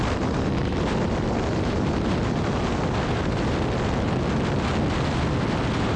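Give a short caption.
Heavy wind noise buffeting the onboard microphone at track speed. Under it, the Aprilia RSV4 RF's V4 engine pulls hard, its pitch rising and falling with the revs through the gears.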